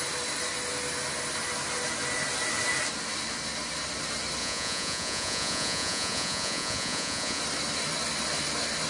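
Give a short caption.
Sawmill band saw running and cutting through a log: a steady loud mechanical noise with a strong high hiss from the blade in the wood.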